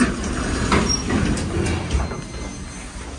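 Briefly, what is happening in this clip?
Otis elevator's sliding doors opening.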